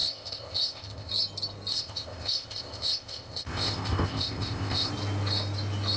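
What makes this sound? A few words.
machinery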